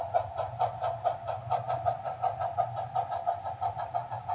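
HO scale model freight train rolling past: its wheels click rapidly and evenly over the track, about six clicks a second, over a low steady hum.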